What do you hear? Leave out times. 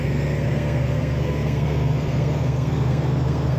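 Shantui SD16 crawler bulldozer's diesel engine running as the machine moves on its steel tracks, with a steady low engine note over track noise.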